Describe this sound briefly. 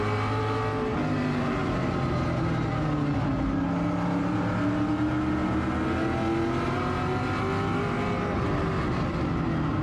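Vintage modified race car's engine heard from inside its cockpit at racing speed.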